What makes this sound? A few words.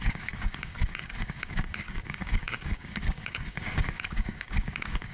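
footsteps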